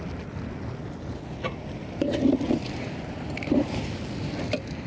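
Metal ladle stirring and scraping chicken in a large aluminium pot, with a few sharp knocks of the ladle against the pot over a steady hiss.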